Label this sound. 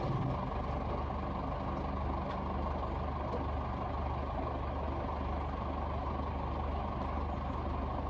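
telehandler engine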